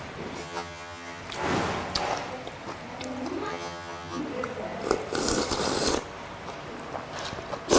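Eating sounds: slurping and chewing of cold raw-fish soup (mulhoe) taken straight from a stainless steel bowl, with a longer slurp about halfway through and a few sharp clicks near the end.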